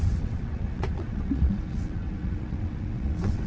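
Low, steady cabin rumble of a Tesla electric car moving slowly, heard from inside. There is a sharp click about half a second in and a fainter one near the end, and a faint steady hum comes in from about halfway.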